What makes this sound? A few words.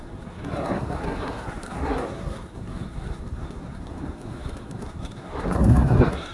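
wind noise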